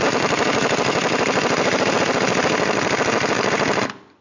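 Impact wrench hammering as it runs down the nut on a new sway bar link's bolt: a loud, rapid, steady rattle of blows that cuts off suddenly about four seconds in.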